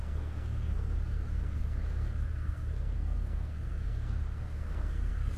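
Boat engine running with a low, steady drone, with faint crowd chatter behind it.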